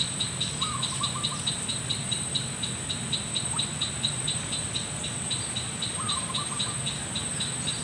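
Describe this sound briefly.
Insects and birds.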